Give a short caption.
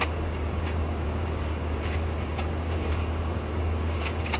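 Drawing with pencil and steel ruler on paper at a workbench: a few sharp taps and clicks of the tools being handled, over a steady low hum.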